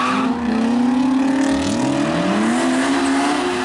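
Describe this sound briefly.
BMW E36 3 Series drifting: its engine revs rise and fall again and again through the slides while the rear tyres squeal.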